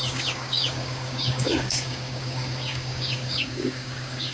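Young chickens peeping: short, high-pitched chirps, a few a second, with a sharp click a little under two seconds in.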